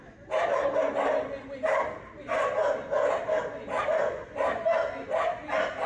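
A dog barking over and over in short sharp barks, about two a second, after a brief pause near the start.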